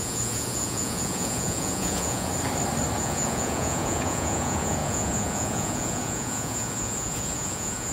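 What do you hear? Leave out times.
A steady, high-pitched insect chorus of crickets or cicadas trilling without a break.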